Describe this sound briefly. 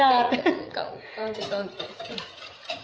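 Women's voices talking.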